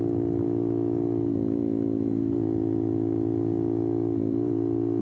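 Honda Grom's single-cylinder engine running at a steady pitch under way on a track, heard from a helmet-mounted camera, with brief wavers in the note about one and a half and four and a half seconds in.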